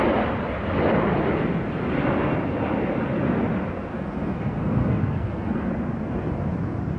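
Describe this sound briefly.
Boeing 737-400's CFM56-3 turbofan engines at takeoff power during the takeoff roll and climb-out.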